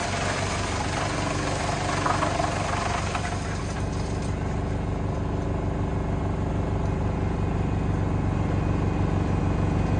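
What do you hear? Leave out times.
Junkkari HJ500 wood chipper driven by a Valtra T190 tractor, running at a steady speed, with louder, noisier spells of chipping as the crane feeds logs in.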